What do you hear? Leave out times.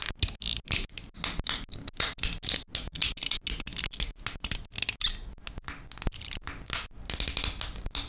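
Hard plastic model-kit parts clicking and snapping together in the hands.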